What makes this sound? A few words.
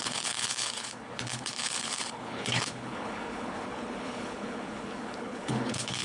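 welder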